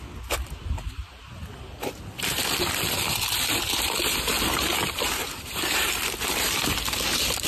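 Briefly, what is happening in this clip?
Plastic trash bags rustling and crinkling, with irregular knocks and clatter, as a gloved hand rummages through a plastic wheelie bin.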